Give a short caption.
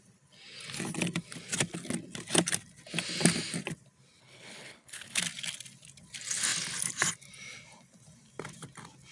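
Cork bark, wood pieces and dry moss being handled and shifted in a cockroach enclosure: irregular rustling, crackling and clicking in short bursts, with brief pauses between them.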